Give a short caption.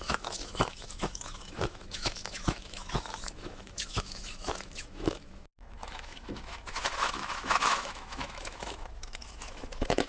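Ice being bitten and crunched between the teeth, close-miked: dense, crisp cracking, with a spoon scraping through crushed ice.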